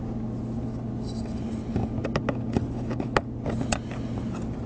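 Handling clicks and light taps as a laptop's copper heat-pipe heat sink and fan assembly is positioned and seated onto the motherboard, with several sharp clicks bunched between about two and four seconds in. A steady low hum lies underneath.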